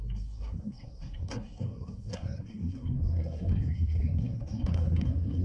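Car driving, heard from inside the cabin: a steady low rumble of engine and tyres on the road, with a couple of sharp knocks or rattles about one and a half seconds in, growing louder from about three and a half seconds in.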